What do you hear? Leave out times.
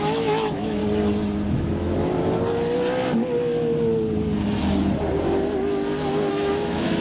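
Sports sedan race cars' engines at full throttle passing, the pitch climbing as they accelerate and dropping at each gear change, in several separate passes.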